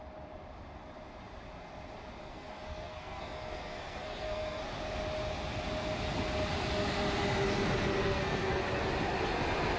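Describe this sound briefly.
A passenger express hauled by two EP1M electric locomotives approaches and passes.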